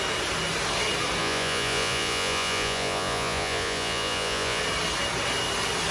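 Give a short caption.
Handheld hair dryer blowing steadily on a client's hair, a constant rush of air with a faint steady high whine.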